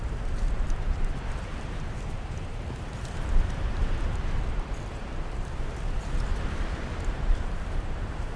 Mospalomas dunes, Gran Canaria, wind in brushes
San Bartolomé de Tirajana, Las Palmas, Spain, 29 January